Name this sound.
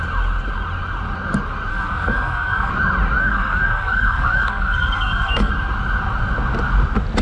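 siren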